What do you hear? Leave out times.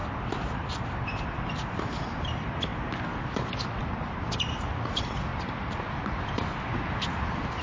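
Tennis rally.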